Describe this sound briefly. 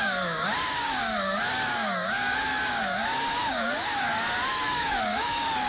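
FPV freestyle quadcopter's brushless motors whining loudly, the pitch rising and falling constantly with throttle as the drone manoeuvres.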